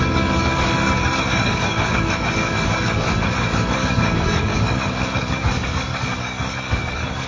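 Machinery running steadily: a dense low rumble with a few steady high whining tones, easing down slightly near the end.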